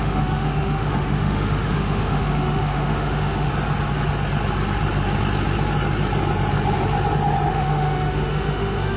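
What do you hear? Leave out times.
Combine harvester's diesel engine running steadily under load while it cuts and threshes rice, a constant low hum under a rattling mechanical noise.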